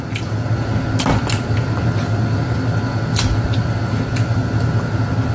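King crab leg being broken open and its meat picked out with a fork: a few sharp clicks and cracks of shell, the loudest about a second in, over a low steady hum.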